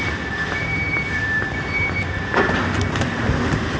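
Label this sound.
train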